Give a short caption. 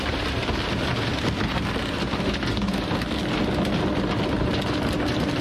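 Bulk-waste truck running.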